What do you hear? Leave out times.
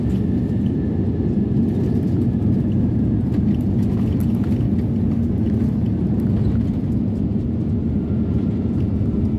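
Airliner cabin noise on the landing rollout: a steady low rumble of wheels and engines on the runway, with a faint whine slowly falling in pitch.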